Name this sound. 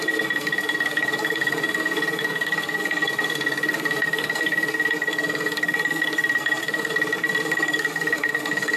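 milling machine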